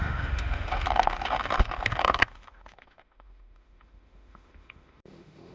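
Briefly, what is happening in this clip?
Dirt bike engine revving as it approaches, growing loud as it passes close to the ground.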